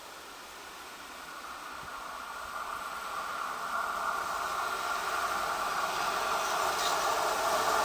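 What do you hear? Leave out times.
Class 854 diesel-hydraulic locomotive approaching on curved track and passing close with a coach in tow. The engine and wheel noise grows steadily louder.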